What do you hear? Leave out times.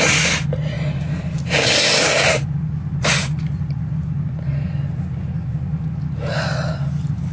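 A person's nose, irritated by dust, sneezing and blowing.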